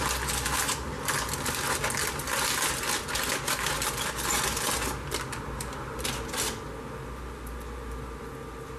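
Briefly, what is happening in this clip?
Clicks, knocks and crinkling aluminium foil as a foil-covered baking dish on a wire trivet is handled and its foil is peeled off.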